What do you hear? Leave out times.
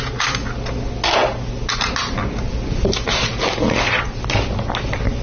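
Plastic Lego pieces clicking and clattering as they are handled and pressed onto a build.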